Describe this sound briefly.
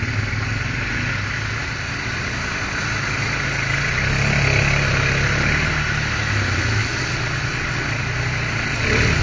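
ATV engine running under way along a muddy trail, rising and easing a few times with the throttle.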